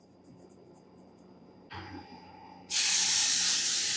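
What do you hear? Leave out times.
A ground beef burger patty sizzling in a hot cast iron skillet: after near silence.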